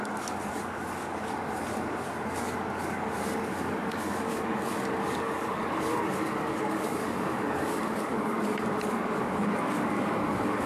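Steady outdoor background noise: a low hum and hiss with a few faint ticks, two of them close together a little after halfway.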